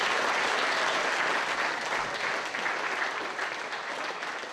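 Hall audience applauding, loudest for the first couple of seconds, then slowly dying away.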